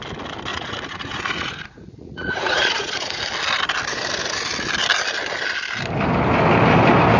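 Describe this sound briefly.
Electric RC monster truck (Traxxas E-Maxx) running, with motor and tyre noise, in several short clips that change abruptly.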